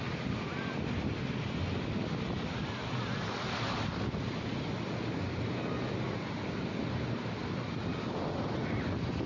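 Ocean surf breaking and washing up a shallow sandy beach, a steady rush of water that swells louder about three and a half seconds in.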